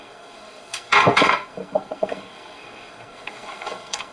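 A short, loud clatter of hard parts knocking together about a second in, followed by a few lighter clicks and taps: hands handling parts inside an electric pressure cooker's opened housing.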